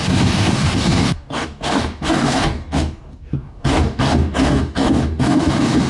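Handheld power tool cutting into a Sea-Doo Spark's plastic hull to open a hole for a speaker. It cuts steadily for about two seconds, stops, then goes on in a run of short bursts, two or three a second.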